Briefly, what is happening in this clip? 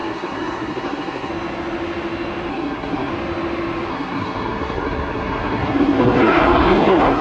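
Jet airliner engines at low taxi power: a steady whine with a fixed hum from the Airbus A319's CFM56 engines.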